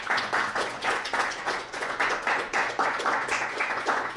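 Audience applauding: a dense, steady run of hand claps.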